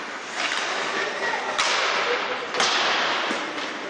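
Sharp cracks of hockey sticks and puck striking during ice hockey play: three loud ones about a second apart, each with a short echo.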